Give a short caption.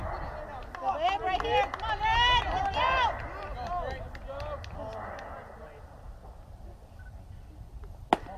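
Indistinct voices of players and spectators calling out across a baseball field, with wind rumbling on the microphone for much of the time.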